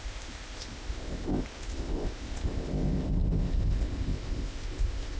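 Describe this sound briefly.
Steady rain with rolling thunder.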